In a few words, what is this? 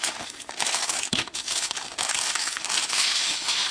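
plastic bag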